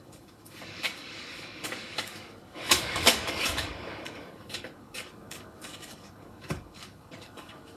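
Tarot cards being handled and shuffled by hand. There is a short burst of riffling and sliding about three seconds in, and many light clicks and taps as cards are gathered and drawn.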